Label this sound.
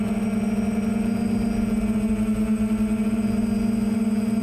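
quadcopter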